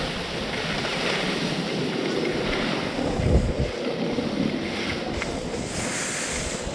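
Skis hissing and scraping over packed snow during a downhill run, with wind buffeting the microphone in low gusts, strongest about three seconds in.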